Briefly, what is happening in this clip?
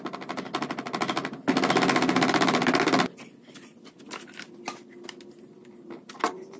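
Foundry molding sand being packed and worked by hand around a pattern.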